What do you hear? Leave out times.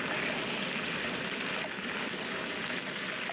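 A canister gas camping stove burner running steadily under a small pan of teriyaki sauce simmering down to thicken. Metal pan and lid clink now and then.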